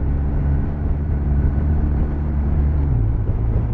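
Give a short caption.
BMW R1250R's 1254 cc boxer twin running steadily at cruising revs, heard from inside the rider's helmet with wind and road noise.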